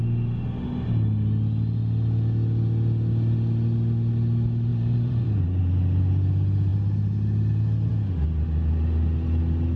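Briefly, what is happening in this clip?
24-valve 5.9 L Cummins inline-six diesel with an S467 single turbo, heard from inside the cab, accelerating at about half throttle.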